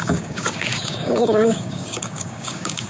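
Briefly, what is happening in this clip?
Light clicks and small scraping noises of a plastic Oregon Speed Feed trimmer head being turned by hand onto the threaded shaft of a Stihl trimmer gearhead.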